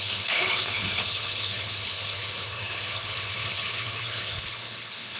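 Chicken pieces frying in oil in an aluminium pot, a steady sizzle that fades slightly toward the end, with a single sharp knock about half a second in.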